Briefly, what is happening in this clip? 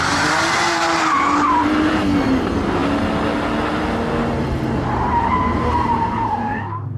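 BMW 1 Series M Coupé's twin-turbo straight-six revving hard while the car drifts, tyres squealing and skidding. The engine note rises and falls throughout.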